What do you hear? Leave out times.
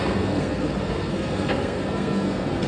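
A few clatters and knocks of kitchen utensils.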